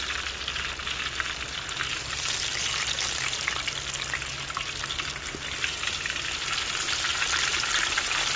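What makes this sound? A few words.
frying food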